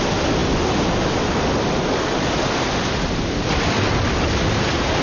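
Heavy sea surf: waves breaking and churning on a rocky shore, a steady, loud rushing wash of water.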